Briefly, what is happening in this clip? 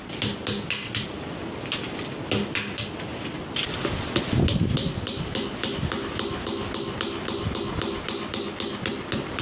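Hammer tapping black walnuts on a small steel bench anvil in quick bursts of light strikes, five to eight taps at a time, each burst ringing the anvil as it cracks the hard shells.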